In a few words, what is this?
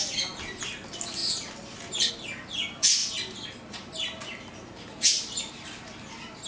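dog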